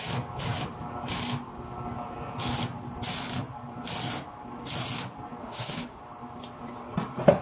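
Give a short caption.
Stick arc welding on the valve seat of a Mercedes cylinder head, crackling and hissing in about nine short bursts as the weld is laid on the seat to loosen it for removal.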